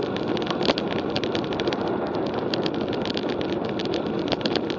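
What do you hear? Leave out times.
Road bike ridden at speed, heard on a camera carried by the rider: steady tyre and road noise with wind on the microphone, and frequent small ticks and rattles.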